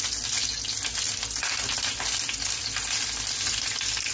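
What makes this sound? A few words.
frying food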